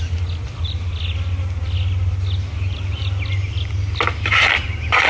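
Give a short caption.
Outdoor riverbank ambience: insects buzzing and chirping faintly over a low steady rumble.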